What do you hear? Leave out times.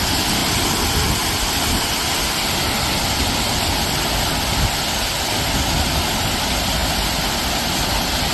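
Water falling over a wide, stepped rock-wall waterfall into a pool: a steady, unbroken rush.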